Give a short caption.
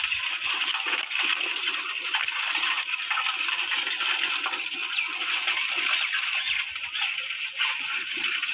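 Live freshwater crabs clicking and scratching against a metal basin, with many small clicks throughout, and some splashing as hands move among the crabs in the shallow water.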